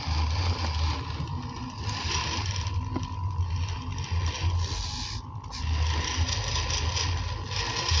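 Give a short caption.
1/10-scale RC rock crawler's electric motor and drivetrain gears whining as it climbs loose gravel, with the gravel crunching and scraping under the tyres. The sound comes in surges as the throttle is worked.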